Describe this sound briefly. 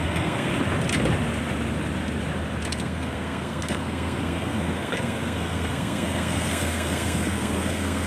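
A vehicle's engine running steadily while travelling along a dirt road, with wind on the microphone and a couple of short knocks from the ride.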